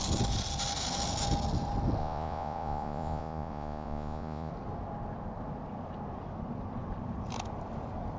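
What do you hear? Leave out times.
Strong wind buffeting the microphone: a low, uneven rumble.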